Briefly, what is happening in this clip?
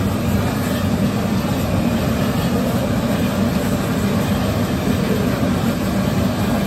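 Kachoris deep-frying in a large kadai of oil, sizzling under a steady, loud low rumble that does not let up.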